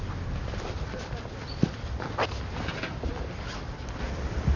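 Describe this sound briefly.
Outdoor field ambience: faint distant voices and short calls, with scattered light knocks and running footsteps.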